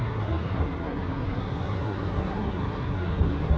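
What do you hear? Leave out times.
Steady city street traffic, cars and taxis passing on a busy road.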